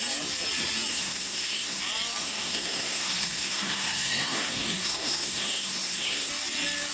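Handheld electric power tool with a wire-brush attachment scouring a large metal frying pan: a steady, continuous motor whine mixed with the scraping of the brush on the metal.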